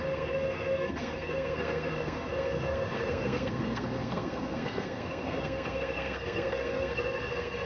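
Industrial paper guillotine cutter and factory machinery running: a steady mechanical rumble with a constant high whine.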